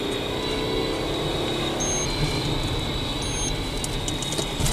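Car engine and tyre-on-road noise heard from inside a police car's cabin while it drives. It is steady, swelling a little near the end.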